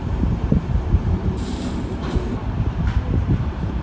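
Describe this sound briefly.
Soldering iron on the copper-foiled seams of a stained-glass piece: faint, intermittent sizzling and crackling of flux and solder over a steady low rumble.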